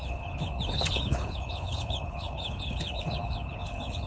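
Young chicks peeping faintly in quick, short falling notes, many a second, with a single sharp knock about a second in.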